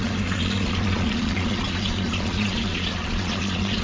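Tap water from a garden hose pouring steadily into a hot tub as it is topped up, with a steady low motor hum underneath.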